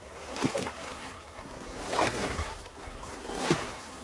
monheim, rhein bei hochwasser
frühjahr 07 nachmittags - rheinhochwasser ruhig und langsam ziehend, gluckern bei umspültem anlegestand - monoaufnahme direkt mikrophonie
soundmap nrw - sound in public spaces - in & outdoor nearfield recordings